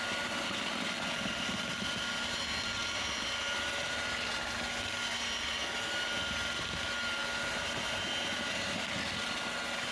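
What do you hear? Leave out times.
Eibenstock twin-paddle mortar mixer drill starting up and running, whisking hot-mixed quicklime and sand mortar in a galvanised metal dustbin.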